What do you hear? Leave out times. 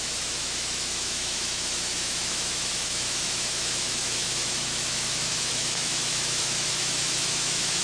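Steady hiss of noise like static, slowly swelling louder, with a faint low hum beneath.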